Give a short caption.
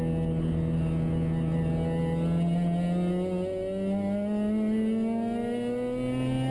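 Mazda RX-7's two-rotor rotary engine heard from inside the cabin under track driving. It holds a steady note.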